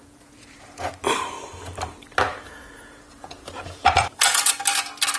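Metal parts and a hand tool knocking and clinking against a wooden workbench as a band saw and its steel stand bracket are handled and fitted. There are a few separate knocks, then a quick run of clicks and clatter near the end.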